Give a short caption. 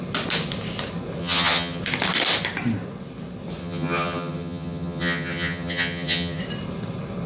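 Thin plastic water bottle crackling and crinkling as it is drunk from and handled.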